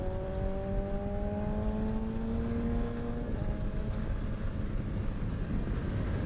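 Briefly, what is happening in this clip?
BMW motorcycle engine under acceleration.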